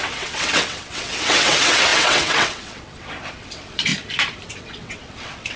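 Rustling and handling of craft supplies: a few seconds of shuffling and rustling, loudest about two seconds in, then a few light clicks and knocks about four seconds in.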